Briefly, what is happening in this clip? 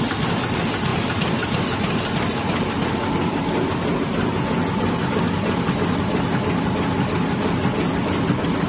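Heidelberg sheet-fed printing press and factory machinery running.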